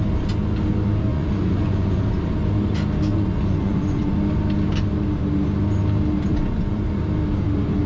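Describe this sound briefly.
Tigercat 610E skidder's diesel engine running at a steady speed.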